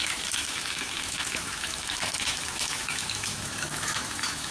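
Egg-coated bread rolls frying in hot oil in a pan over a low gas flame: steady sizzling, full of small crackling pops.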